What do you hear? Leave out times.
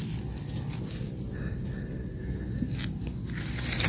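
Insects trilling in short, repeated high chirps in a rice-stubble field, over scattered rustles and clicks of dry rice straw and soil being handled close by, plus a steady low rumble.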